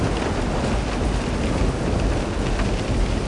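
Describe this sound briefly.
Thunderstorm.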